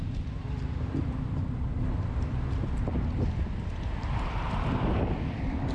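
Wind buffeting the microphone of a moving vehicle, over a low steady engine drone. About four seconds in an oncoming car passes, its noise swelling and then fading.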